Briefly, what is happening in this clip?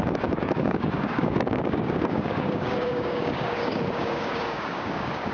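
Strong gusty wind buffeting the microphone, mostly covering a distant diesel-hauled freight train working uphill.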